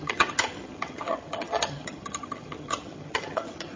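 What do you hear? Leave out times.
Light metallic clicks and taps of a 10 mm wrench on a bolt as the belt tensioner's bolts are worked loose.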